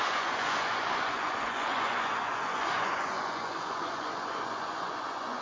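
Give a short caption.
Gas torch flame burning with a steady hiss while it heats lead body solder on a steel door bottom to soften it for paddling.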